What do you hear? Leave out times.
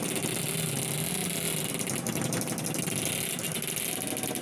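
Several small old two-stroke motorcycles, Yamaha L2-series and the like, running together, idling and being blipped so their pitch rises and falls over a crackling exhaust note.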